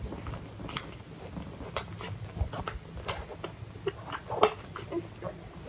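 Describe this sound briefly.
Siberian husky puppies suckling at their mother's teats: faint, irregular wet clicks and smacks.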